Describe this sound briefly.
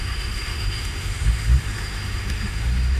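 An off-road vehicle's engine running at low revs, with low rumbling and uneven thumps.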